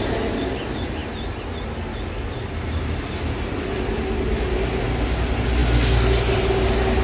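Steady low rumble of background noise, with a few faint sharp clicks of grooming scissors snipping a poodle's curly coat.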